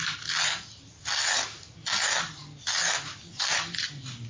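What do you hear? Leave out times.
Wax coloured pencils being handled as a yellow one is picked out and readied: a run of about six scratchy, crunching noises.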